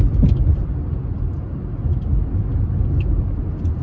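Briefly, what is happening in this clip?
Steady low rumble of road vehicle noise, swelling a little now and then, with a few faint clicks.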